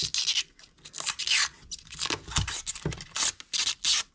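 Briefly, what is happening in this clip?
Protective film being peeled off a clear laser-cut acrylic panel: two long spells of tearing and crackling with a quieter stretch between them.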